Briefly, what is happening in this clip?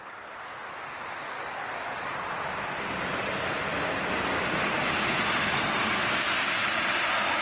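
Boeing 787-9's twin GE GEnx-1B turbofans on the landing roll.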